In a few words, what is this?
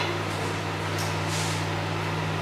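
spoon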